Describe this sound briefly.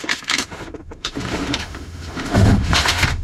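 Rustling and clicking of hands handling wiring and a plastic connector at a water heater's control board.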